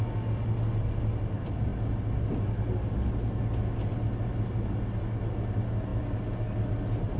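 Mercedes-Benz Citaro C2 Ü Hybrid city bus's diesel engine idling with the bus standing still, a steady low hum.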